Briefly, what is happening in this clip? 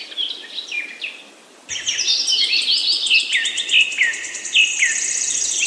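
Birds chirping and singing in long runs of quick, high, sweeping notes, with short gaps between, over a faint steady hiss.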